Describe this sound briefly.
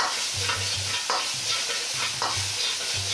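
Ground pork sizzling in hot oil in an iron wok while a metal wok ladle stirs and scrapes it, the ladle clacking against the wok again and again over a steady frying hiss. The pork is being fried until it has fully changed colour.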